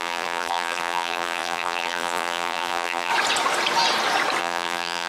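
Water running and trickling: a steady flowing hiss dotted with small drips and splashes, fading away near the end.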